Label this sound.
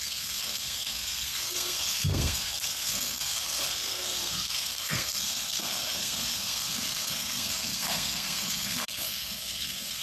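frying food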